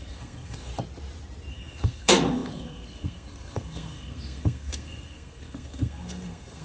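Needle-nose pliers working the rim of a thin tin can: scattered metallic clicks and taps, with one louder scrape about two seconds in, as the inner can is forced down into the outer one a little at a time.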